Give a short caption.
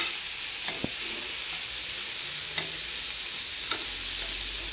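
Diced red and yellow bell peppers and onion sizzling in a frying pan.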